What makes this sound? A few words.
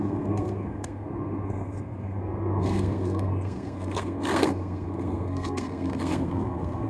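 engine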